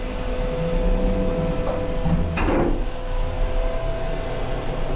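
Steady machinery hum aboard a car ferry: a low rumble under two constant tones. About two and a half seconds in comes one brief, sharp knock or clatter.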